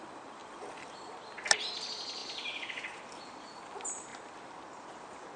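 A small songbird sings one short phrase of rapid notes falling in pitch, about two seconds in, just after a single sharp click. A thin high call sounds once about four seconds in, over faint forest background hiss.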